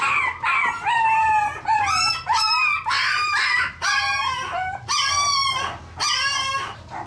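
Parson Russell Terrier puppies yelping and whining, a quick run of high-pitched calls, several a second with short gaps, some sliding in pitch.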